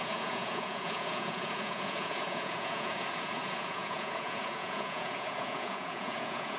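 Engine of a passing river passenger motor boat running steadily, a constant drone with a hiss of wash and air over it.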